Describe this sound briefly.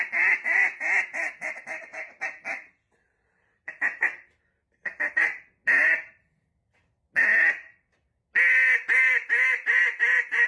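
Handheld duck call blown to imitate a live duck's quacking. A couple of single quacks come first.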